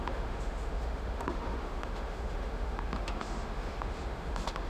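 Tennis rally on a hard court: a ball struck by rackets and bouncing, heard as a string of sharp pops, the loudest about one and a half seconds in, over a low steady hum.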